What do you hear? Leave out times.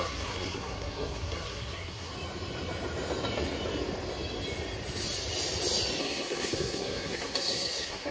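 Freight cars of a mixed freight train rolling past: a steady rumble of steel wheels on the rails.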